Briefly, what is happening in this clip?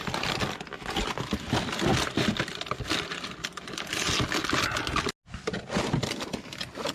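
A stiff cardboard ice cream box being torn open by hand: ripping and crackling card, with the plastic wrappers of the bars inside crinkling.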